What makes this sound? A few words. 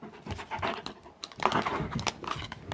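dog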